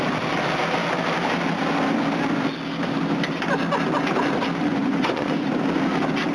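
Boat engine running steadily under wind and sea noise, with a constant low hum.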